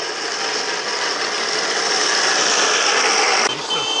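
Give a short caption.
Wheels of a carruzzuna, a low homemade wooden cart on ball-bearing wheels, grinding and rumbling on asphalt as it rolls fast downhill.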